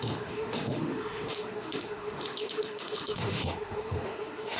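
Small plastic toy pieces being handled by fingers: irregular light clicks and taps, with a louder tap about three and a half seconds in and another near the end.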